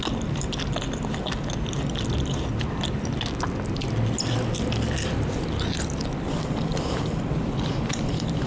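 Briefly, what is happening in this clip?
Close-miked chewing of a pink gummy candy strip, with many short mouth clicks scattered irregularly.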